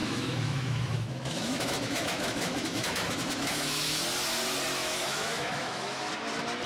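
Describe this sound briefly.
Boosted, manual-shift Pontiac GTO drag car launching hard off the line and running down the strip. The engine pitch climbs and drops back at each gear change while the car fades into the distance.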